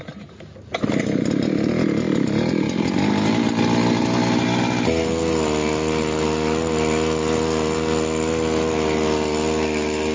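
Small air-cooled two-stroke outboard engine pull-started by hand, catching about half a second in. It runs rough for a few seconds, then settles into a steady, even-pitched run with the skiff under way.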